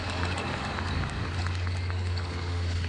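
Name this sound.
RC motorbike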